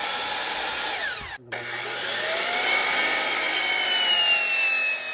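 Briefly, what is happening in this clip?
DeWalt sliding miter saw running with its motor whining as the blade cuts through wooden boards, several cuts in a row.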